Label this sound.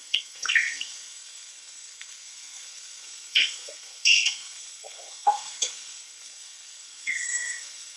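parrot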